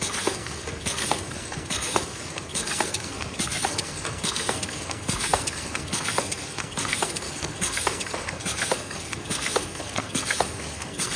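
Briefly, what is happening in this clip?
WT22 double-wall paper cup machine running at production speed.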